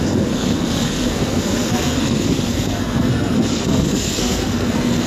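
Passenger ferry's engine droning steadily with a constant low hum, mixed with wind on the microphone and faint background voices.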